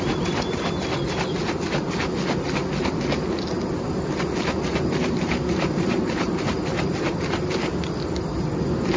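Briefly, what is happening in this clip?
Varroa Easy Check mite-wash jar being shaken by hand, the washer fluid and bees sloshing inside in a quick, regular rhythm, over the steady hum of honey bees at the open hive.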